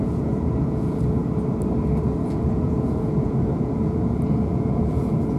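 Interior running noise of a South Western Railway Class 450 Desiro electric multiple unit travelling at speed. Wheels on the rails give a steady, dense rumble, and a constant whine rides over it.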